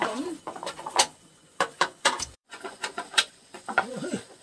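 A few spoken words, then a series of sharp clicks and knocks, and a short pitched call that rises and falls near the end.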